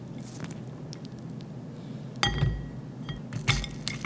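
Chopsticks clinking against a porcelain plate while picking up a piece of fried chicken. There is one sharp, ringing clink a little past halfway, then a few lighter clicks and taps near the end.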